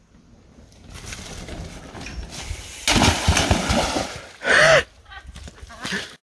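Mountain bike going into a shallow creek and crashing over into the water: a rush of splashing with a few knocks, then a short cry with a falling pitch about four seconds in.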